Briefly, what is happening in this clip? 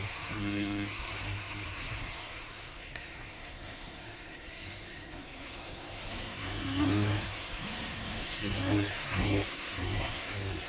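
Electric hair clippers buzzing steadily as they trim hair.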